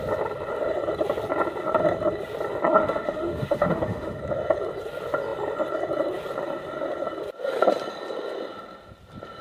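Stone hand quern turning, the upper millstone grinding lumps of rock salt against the lower stone in a steady scraping grind. It drops out for a moment about three-quarters of the way through, then resumes and eases off near the end.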